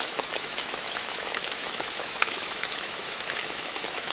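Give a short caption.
Steady rain patter, with many small drop ticks over an even hiss.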